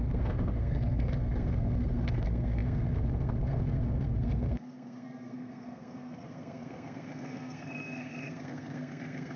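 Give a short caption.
A 1935 rat-rod 4x4 truck's GM LS V8 running loud.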